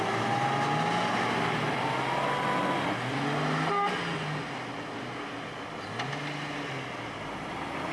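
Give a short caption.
Jeep engines revving under load in about four rising and falling surges as one Jeep strains on a tow strap to pull another out of deep mud.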